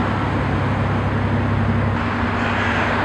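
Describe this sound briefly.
Outdoor ambience.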